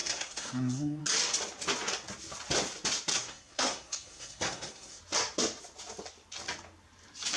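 Sheets of paper rustling and crackling in irregular bursts as handwritten pages are lifted, turned over and laid down on a desk, with a brief low murmur of a voice about a second in.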